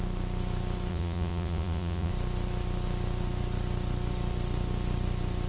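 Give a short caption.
Steady tape hiss with a low hum underneath, the noise floor of a VHS soundtrack that has lost quality over several copy generations. No other sound stands out.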